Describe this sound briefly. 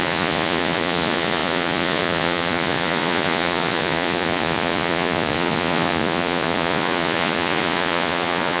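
Ocean surf washing on the shore as a steady, even hiss.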